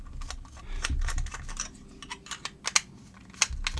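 Irregular small clicks and taps as a plastic-and-aluminium plug-in LED lamp is turned over in the hand and probed with a thin metal tool. There are a few dull low thumps, about a second in and again near the end.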